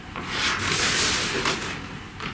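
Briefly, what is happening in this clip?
A sheet of paper being handled and crumpled, crinkling and rustling in irregular bursts.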